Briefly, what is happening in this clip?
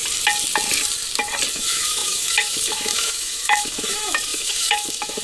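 A steel ladle stirring masala in a clay handi pot, clinking and scraping against the pot many times in an irregular rhythm. Under it is the sizzle of the onion-tomato mixture frying over the wood fire.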